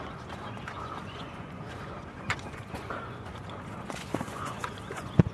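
Footsteps of people walking along a trail, soft and irregular, with one sharp knock just before the end.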